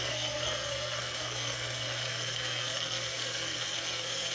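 Magic Bullet personal blender running steadily, its motor whirring with a constant high whine and low hum as it blends cottage cheese and eggs into a smooth batter.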